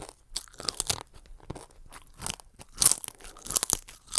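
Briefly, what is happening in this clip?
Cassava chips being chewed close to the microphone: a run of sharp, irregular crunches.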